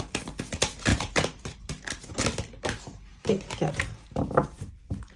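Oracle cards being shuffled and handled on a table: a dense run of quick taps and flicks.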